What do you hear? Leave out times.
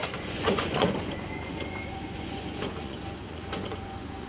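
Linde E16L-02 electric forklift driving over block paving.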